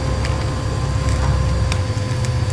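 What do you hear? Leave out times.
Brazing torch flame burning with a steady low rumble as a worn-through steel hydraulic line is brazed shut.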